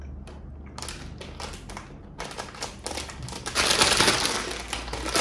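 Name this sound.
candy wrapper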